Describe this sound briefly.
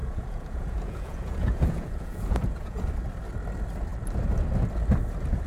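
Inside a car driving a rough, unpaved mountain road: a steady low rumble of engine and tyres that swells and eases, with occasional knocks and jolts from the bumps.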